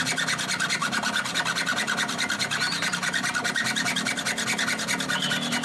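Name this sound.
hacksaw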